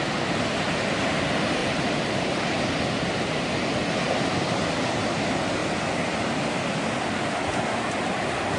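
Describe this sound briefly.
Ocean surf breaking and washing up a sandy beach: a steady rush of waves with no let-up.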